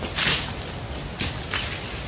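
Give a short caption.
Hard knocks of a tree trunk being struck.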